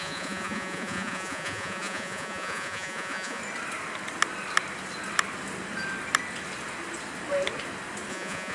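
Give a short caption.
Steady rain falling, an even hiss throughout.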